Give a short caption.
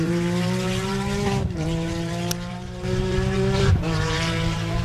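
Rally car engine at full throttle.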